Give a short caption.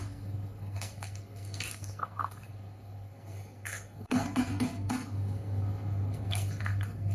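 Eggshells cracked open by hand one after another: scattered sharp cracks and taps.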